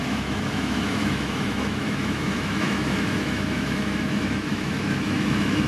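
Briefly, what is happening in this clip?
Diesel engine of a heavy road-building machine running steadily under load, with a low, even engine pulse and a constant hum.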